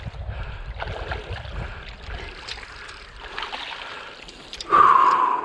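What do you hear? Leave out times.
River water splashing as a landing net scoops up a thrashing brown trout.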